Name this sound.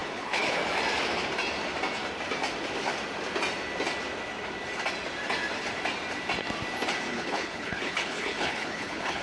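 freight train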